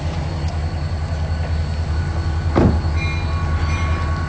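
Steady low engine rumble, with a single sharp thump about three seconds in like a vehicle door being shut, followed by short high beeps repeating near the end.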